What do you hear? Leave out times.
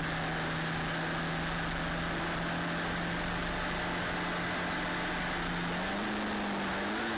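Onboard sound of a Formula LGB F4 single-seater race car's engine at racing speed.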